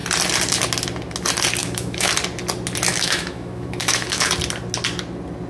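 Crinkly plastic wrapping on a bar of soap crackling as it is handled, in uneven spells with a short lull a little past halfway.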